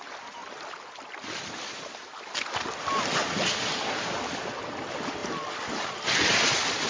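Sea water lapping and splashing around a kayak in choppy water stirred up by passing sea lions. It is quiet at first, grows louder about two and a half seconds in, and has its loudest splash about five and a half seconds in.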